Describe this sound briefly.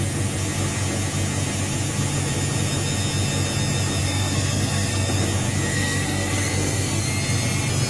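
Luxor WM 1042 front-loading washing machine in its spin cycle with an unbalanced load: a steady motor hum and drum whir.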